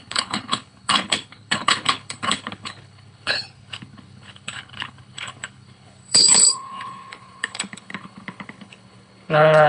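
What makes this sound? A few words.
impact wrench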